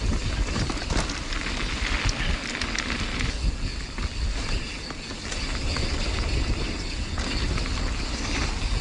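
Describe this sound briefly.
Mountain bike riding fast downhill over a dirt trail strewn with dry leaves: wind buffeting the microphone, tyres rolling over dirt and leaves, and the bike rattling and knocking over bumps.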